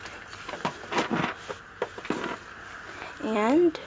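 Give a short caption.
Small plastic dollhouse toys and doll accessories being handled.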